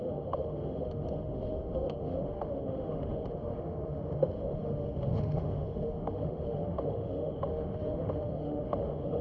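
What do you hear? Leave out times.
Steady ride noise from a bicycle-mounted camera rolling along a paved path: tyre rumble and wind on the microphone.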